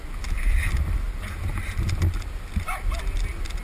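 A car being pushed by hand: an uneven low rumble with scattered light knocks.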